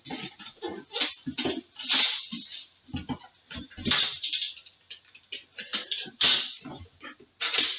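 Cardboard Upper Deck Premier hockey box being cut open and handled: an irregular run of short scrapes, taps and rustles as the seal is slit and the wrapped tin is pulled out.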